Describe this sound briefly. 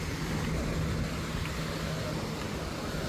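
Small waves washing onto a sandy beach, a steady rushing that swells and eases, with wind buffeting the microphone. A faint steady low hum runs underneath.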